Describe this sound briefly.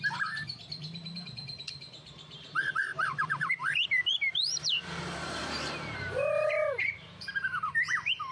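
White-rumped shama (murai batu) singing continuously: a varied string of loud whistles, rising and falling sweeps and rapid trills.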